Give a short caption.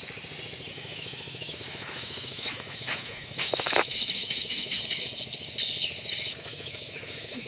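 Insects chirping in a steady, high, rapidly repeating chorus, with a few bird chirps mixed in.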